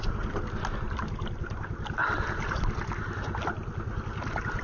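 Small fishing boat's engine running steadily at sea, a low rumble with a steady whine above it, mixed with water and wind noise on the microphone. A brief knock a little past one and a half seconds in.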